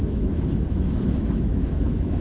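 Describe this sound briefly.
Steady low rumble of outdoor background noise, even throughout, with no distinct events.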